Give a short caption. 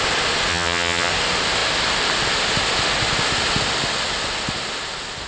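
Crabtree Falls' cascades rushing: a steady rush of white water pouring over rock, the creek swollen by heavy rain.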